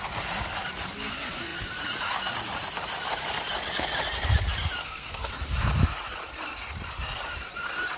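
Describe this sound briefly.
Motor-on-axle RC rock crawler's Hobbywing Fusion Pro brushless motor whining as it crawls, the whine rising and falling with throttle. Occasional low thumps.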